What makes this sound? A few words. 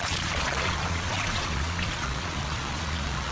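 wading footsteps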